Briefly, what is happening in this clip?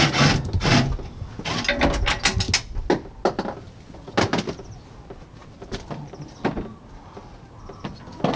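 Intermittent knocks, clatters and scrapes of metal and plastic parts as a truck's AC condenser and intercooler are worked loose and shifted at the front of the radiator stack.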